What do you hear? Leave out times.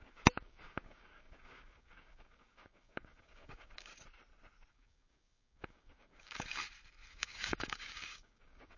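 A collar-mounted camera on a running dog.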